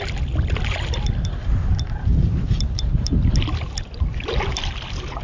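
River water sloshing and splashing around a wading angler fighting a hooked smallmouth bass on a spinning rod, with the fish thrashing at the surface near the end. A low rumble of moving water, with scattered light clicks throughout.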